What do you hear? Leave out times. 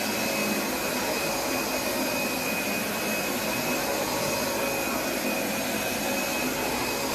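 Hoover SmartWash Pet carpet cleaner running steadily, a constant rush of suction with a steady high whine from its motor.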